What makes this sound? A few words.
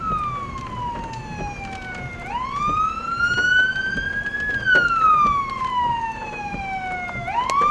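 siren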